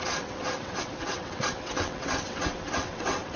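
Fingertip rubbing back and forth over a scale model's panelled surface, scrubbing off a wash, in quick strokes about three a second.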